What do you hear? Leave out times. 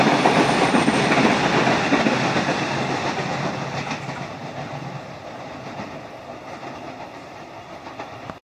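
KRL electric commuter train passing close by.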